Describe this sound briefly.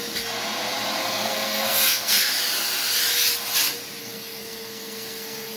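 DeWalt 10-gallon wet-dry shop vacuum running: a steady motor whine over the rush of air through the hose, with a few brief louder surges of suction as the narrow nozzle is worked over a bandsaw.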